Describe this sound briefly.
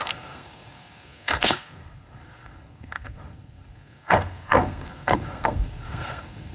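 Pneumatic framing nailer firing nails into a wooden furring strip on roof rafters: single sharp shots.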